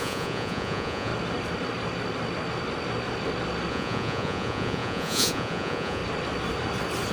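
A steady low hum with background noise, and one brief high swish about five seconds in.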